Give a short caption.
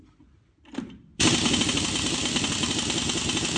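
Cheap Harbor Freight Central Pneumatic air impact wrench hammering on a truck's lug nut in two long bursts, with a few short blips between them. It is too weak to break the nut loose, even on 150 PSI air.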